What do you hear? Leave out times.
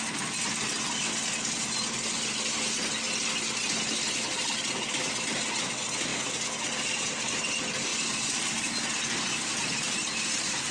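New Holland TD85D tractor's diesel engine running steadily as it pulls a seed drill through tilled soil, under a constant clatter and clinking from the drill's metal frame, spring tines and chain drive.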